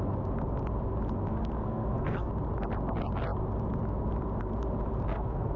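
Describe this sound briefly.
Car driving in the rain: a steady low rumble of road and engine, with scattered irregular ticks of raindrops striking the car.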